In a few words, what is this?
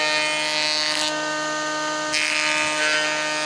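woodworking machine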